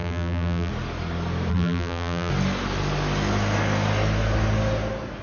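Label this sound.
engine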